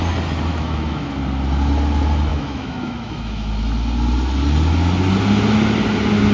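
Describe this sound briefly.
Caterpillar D6R XL bulldozer's diesel engine working.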